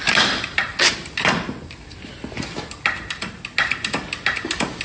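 Irregular sharp metallic clicks and knocks, the loudest in the first second and a half, from a hand-pumped hydraulic jack press pushing a bearing off an elevator motor rotor shaft.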